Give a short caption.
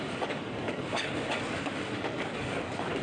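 Autorack freight cars rolling past, steel wheels on rail making a steady rumble with frequent sharp clicks.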